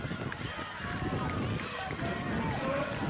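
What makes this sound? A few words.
crowd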